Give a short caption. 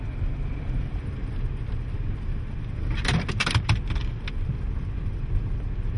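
Car driving, with a steady low engine and road rumble.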